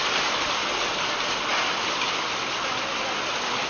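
Hailstorm: hailstones and rain pelting corrugated tin roofs and a concrete yard, a steady, dense clatter.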